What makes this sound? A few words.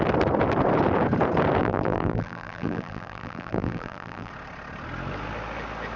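tractor engine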